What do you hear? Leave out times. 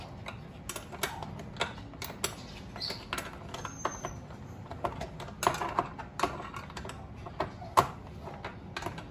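Ratchet socket wrench turning a bolt on a motorcycle's plastic rear fender, giving a string of sharp clicks at uneven spacing as the bolt is worked tight.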